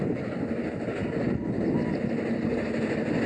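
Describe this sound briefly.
Narrow-gauge steam locomotive hauling wooden coaches, growing steadily louder as it approaches and passes close by.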